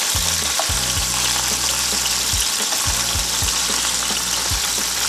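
Shrimp and sliced garlic sizzling gently in olive oil in a nonstick frying pan, a steady faint hiss. Soft knocks come from a wooden spatula and a metal spoon as the shrimp are turned over.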